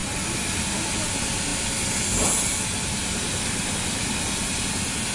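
Steady hissing background noise, with one brief, slightly louder swell about two and a half seconds in.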